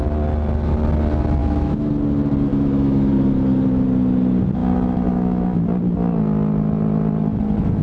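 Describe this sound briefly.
Kawasaki Ninja 250 carburetted parallel-twin engine running at low revs.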